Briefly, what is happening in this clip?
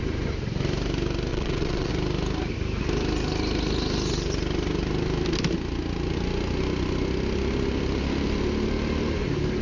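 Go-kart engine heard from on board, running hard around the track. It dips briefly a few times, as the throttle is lifted for corners, and its pitch rises again as it picks up speed.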